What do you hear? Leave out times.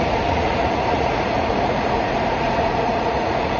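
An unseen train on the line.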